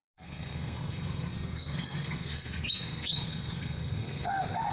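Small birds chirping, about half a dozen short, high calls in quick succession, then a rooster starting to crow near the end, over a low steady background hum.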